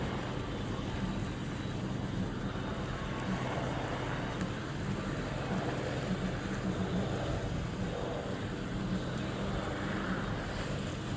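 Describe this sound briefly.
Steady low engine drone, with wind and water noise over it.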